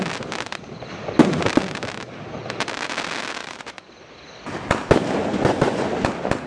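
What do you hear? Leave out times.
Primed Pyrotechnics 1.3G firework barrage cakes firing.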